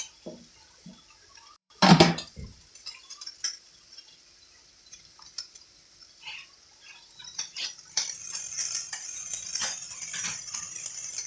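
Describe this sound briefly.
Dishes and utensils clinking and knocking.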